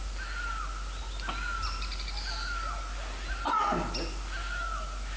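Forest birds calling, a maroon oriole among them. A short, slightly falling whistled note repeats about every two-thirds of a second, and a louder, harsh call sweeping downward cuts in about three and a half seconds in.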